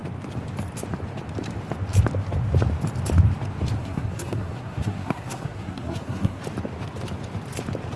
Walking around with my recorder